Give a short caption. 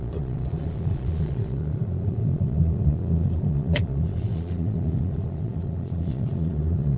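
Steady engine and road rumble inside the cabin of a moving Hyundai Grand i10 Nios.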